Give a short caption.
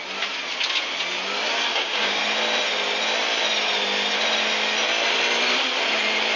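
Rally car engine heard from inside the cabin, driven hard on a gravel stage: the engine note climbs and drops back again and again as it is revved up through the gears, over a steady rush of tyre and gravel noise with scattered sharp knocks.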